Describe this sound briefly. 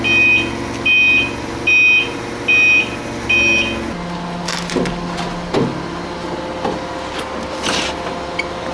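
Propane-fuelled Caterpillar forklift engine running and revving up and down as it maneuvers.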